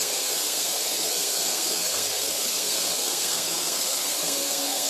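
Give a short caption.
A steady hiss at an even level.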